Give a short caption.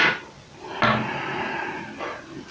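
Hands handling fishing tackle on a tabletop: four knocks.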